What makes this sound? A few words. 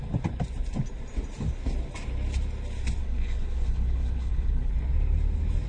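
car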